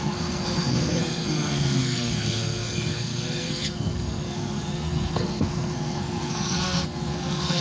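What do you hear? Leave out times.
Foredom flex-shaft rotary tool with a Saburrtooth carbide burr grinding cottonwood to round out a carved fish body. Its whine rises and falls in pitch as the burr bites and is eased off. A dust-suction vacuum runs with a steady hum underneath.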